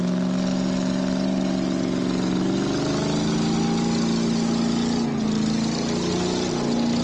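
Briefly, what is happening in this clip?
GAZ-66 truck's engine running under load as the truck crawls over mud and dirt mounds. Its pitch rises and falls with the throttle.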